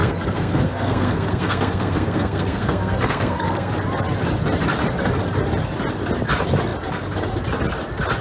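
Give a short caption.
Miniature park train passing, its wheels clicking over the rail joints in a steady run.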